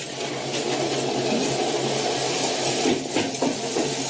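Steady sizzling and crackling from food cooking in a pot on a clay stove, with a faint low hum underneath.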